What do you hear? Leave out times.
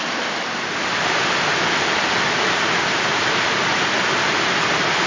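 Waterfalls: a steady rush of water over rock.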